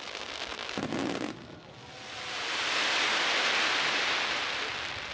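Aerial fireworks: a sharp bang about a second in, then a dense crackling hiss that swells to its loudest in the middle and fades away.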